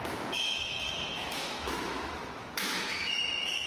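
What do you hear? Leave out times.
Squash rally: the ball repeatedly smacks off the rackets and the court walls, dozens of sharp hits, mixed with short high squeaks of players' shoes on the wooden floor.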